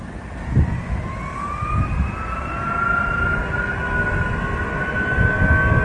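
Jet2 Boeing 757-200's twin jet engines spooling up for the take-off roll: a rising whine that begins about a second in and grows louder, over wind buffeting the microphone.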